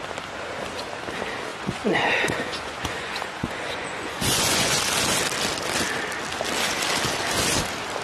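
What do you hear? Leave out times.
Footsteps of a walker on wet, mossy woodland ground.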